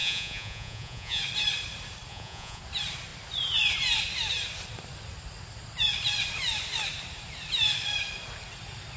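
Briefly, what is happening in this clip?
Parrot calling: short calls that fall in pitch.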